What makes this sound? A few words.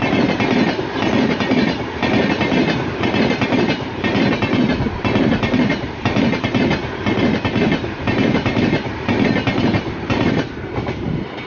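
train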